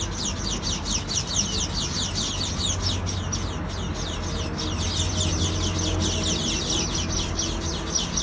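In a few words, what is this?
bird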